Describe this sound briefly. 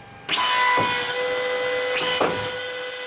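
Boeing 737-400 hydraulic system being switched on.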